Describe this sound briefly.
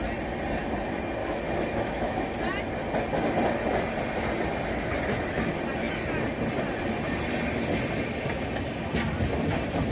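Passenger express train pulling out and gathering speed, heard from an open coach door: a steady running noise with the wheels clattering over rail joints and points.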